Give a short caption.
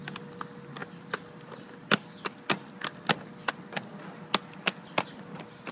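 Plastic wheels of child's quad roller skates clacking on a concrete sidewalk as the skates are set down step by step.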